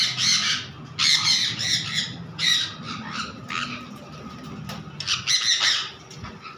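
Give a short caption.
Several sun conures screeching: harsh, shrill squawks in rapid, overlapping runs, with a few short lulls.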